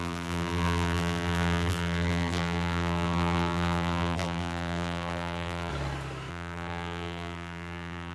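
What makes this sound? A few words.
vehicle engine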